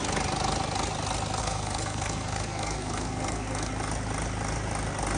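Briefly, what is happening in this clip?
A 1973 Belarus tractor's diesel engine idling steadily.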